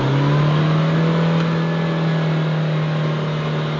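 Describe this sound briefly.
Mahindra Thar's engine held at full revs while the SUV sits stuck in deep mud, the wheels spinning without getting it out.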